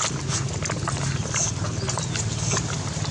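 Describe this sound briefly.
A litter of puppies nursing from their mother: rapid wet sucking and smacking clicks with a few brief squeaks, over a steady low hum.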